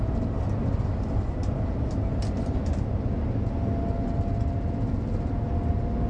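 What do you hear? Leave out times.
Interior noise of the Shanghai maglev train accelerating from about 180 to 250 km/h: a steady low rumble and rush, with a faint tone that rises slowly in pitch as the speed builds.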